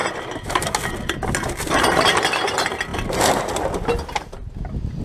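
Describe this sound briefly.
A heavy wheelie bin full of plastic bottles and cans being tipped out, the containers clattering and clinking as they slide out in three long rushes with pauses between.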